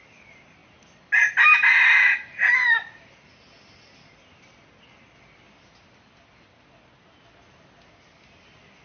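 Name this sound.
rooster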